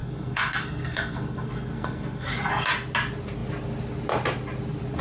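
Metal serving spoon clinking and scraping against a glass baking dish of baked cheese-and-broccoli casserole, with a handful of sharp clinks and a short scrape; the loudest clinks come about three and four seconds in. A steady low hum runs underneath.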